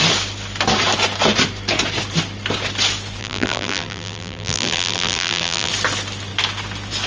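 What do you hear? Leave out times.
Shredded-paper packing fill rustling and crinkling in a cardboard box as hands dig through it, in a string of short bursts.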